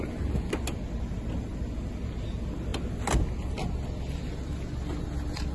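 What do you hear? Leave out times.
Steady low rumble inside a small car's cabin.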